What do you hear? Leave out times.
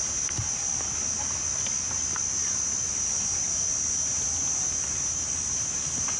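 Steady high-pitched drone of forest insects, with a few faint taps and scrapes of a pointed stick digging into soil.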